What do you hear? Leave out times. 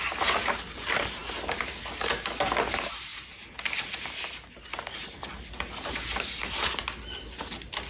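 Heavy matte paper pages and flips of a handmade junk journal rustling and crinkling as they are handled and turned over by hand, in soft, irregular rustles.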